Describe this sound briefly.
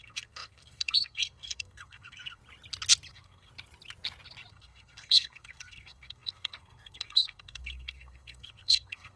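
English budgerigars chirping and chattering in a steady stream of short, sharp calls, a few of them much louder than the rest.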